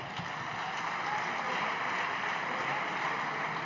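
Applause from the deputies in the chamber: many hands clapping together, building over the first second or so and then holding steady.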